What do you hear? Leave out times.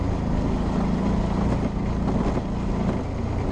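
Suzuki V-Strom 650's 645 cc V-twin engine running under way on a gravel track, its pitch slowly rising and falling with the throttle, under a steady rush of wind and road noise.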